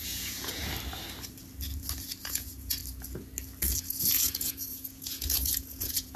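A Starburst fruit-chews pack's wrapper crinkling and tearing as it is pulled open by hand, in irregular crackles that are loudest a little over halfway through and again near the end.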